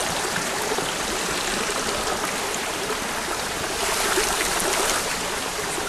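Small mountain creek running steadily, water rushing and trickling through a wooden diversion weir close by, growing a little louder for a second or so in the second half.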